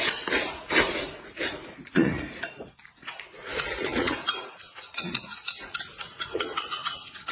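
A person slurping soup straight from the rim of a plate in repeated short draws, with eating noises and small clicks of a spoon and chopsticks on dishes.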